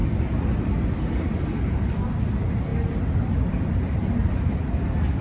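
Steady low rumble of airport terminal background noise, with a faint murmur of distant voices.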